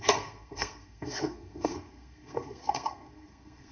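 Screw-on lid of a shaving soap tub being twisted open: a short grating rasp with each of about six turns, roughly half a second apart.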